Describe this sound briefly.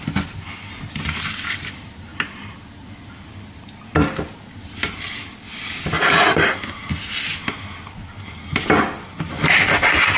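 A kitchen knife cutting through a lime on a cutting board.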